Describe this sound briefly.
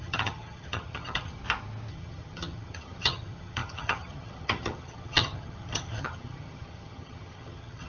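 Wrench clicking and tapping on the brake line fitting as it is tightened into a new rear drum-brake wheel cylinder, the metallic clicks coming irregularly.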